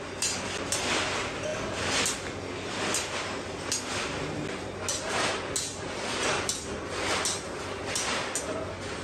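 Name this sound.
hammer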